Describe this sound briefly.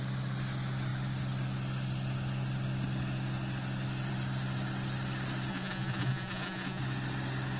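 Sperry New Holland combine harvester running steadily under load while it cuts and threshes rice, a constant engine drone with a deep hum.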